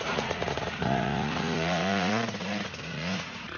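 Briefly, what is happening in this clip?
Enduro dirt bike engines revving hard as riders pass one after another through snow and mud, the pitch rising and falling as they open and close the throttle.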